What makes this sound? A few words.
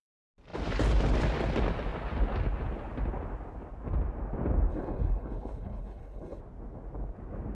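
thunder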